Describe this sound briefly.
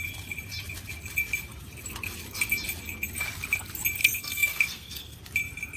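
Dogs moving and sniffing through dry leaves and grass, with scattered light rustles and small clinks over a steady high-pitched trill that breaks off now and then.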